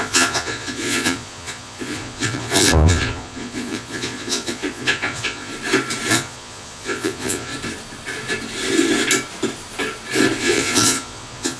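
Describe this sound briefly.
Adjustable wrench on a corroded, crusted washbasin drain fitting: irregular scraping, rasping and clinking of metal as the old drain nut is worked loose and turned down its threads.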